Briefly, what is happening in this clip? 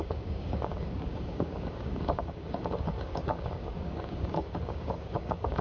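Ride noise inside a moving diesel railcar: a steady low rumble from the engine and wheels on the rails, with frequent irregular sharp clicks and rattles.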